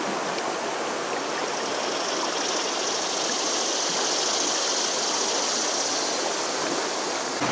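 Shallow, rocky river running steadily over riffles: an even rush of water. A low steady hum joins in near the end.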